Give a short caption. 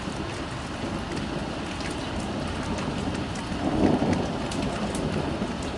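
Thunder rumbling after a lightning strike, over steady rain.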